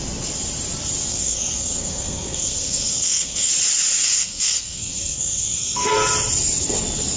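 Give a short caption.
Compressed-air spray gun with a canister, hissing as it blows a fine mist of cleaning liquid over a truck engine.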